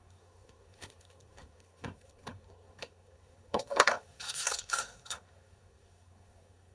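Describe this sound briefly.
A small screwdriver clicking and scraping against a plastic light-switch fitting as it is mounted in a wooden cabinet panel: scattered light clicks.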